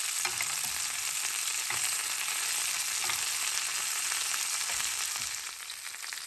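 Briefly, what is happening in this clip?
Butter sizzling and frying in a pan around a lobster tail and a filet mignon, a steady dense crackle.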